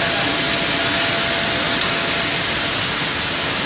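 Steady hiss of steam venting from the open cylinder drain cocks of a triple-expansion marine steam engine being warmed through, steam bled through the cylinders to drive off condensate.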